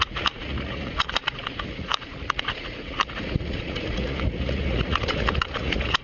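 Mountain bike riding fast over a rough dirt track: a steady low rumble of tyres and wind on the microphone, with frequent sharp rattles and knocks from the bike jolting over bumps.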